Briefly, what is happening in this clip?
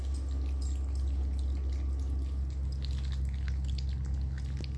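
Puppies lapping and chewing wet food from a stainless steel bowl: many small wet clicks and smacks.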